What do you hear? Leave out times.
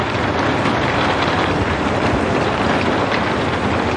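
Steady rain, an even hiss with scattered sharper drop ticks through it.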